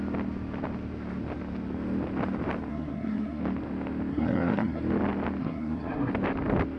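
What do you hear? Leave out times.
ATV engine running while being ridden along a rough trail, its pitch rising and falling several times as the throttle is opened and eased.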